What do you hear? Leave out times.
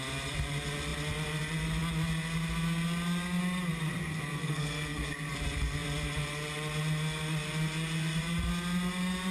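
Racing kart's two-stroke engine heard onboard at full throttle.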